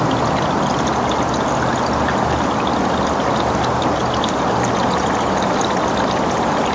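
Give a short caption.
Small forest brook or spring running steadily: a continuous, even rush of flowing water.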